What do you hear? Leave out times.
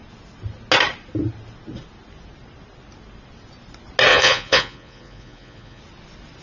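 Metal kiss-lock purse frame clinking and clacking as it is handled, in three short bursts.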